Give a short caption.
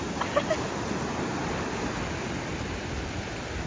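Surf breaking and washing up on a sandy beach: a steady rush of waves.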